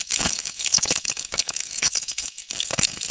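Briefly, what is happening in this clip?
Rubber loom bands and a loom hook working over the pegs of a plastic loom: a rapid, irregular run of small clicks and squeaks as the bands are stretched and slipped onto the pegs.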